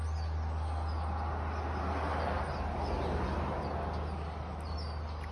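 Outdoor street ambience: a steady low rumble, with a vehicle passing that swells up in the middle and fades away, while small birds chirp faintly.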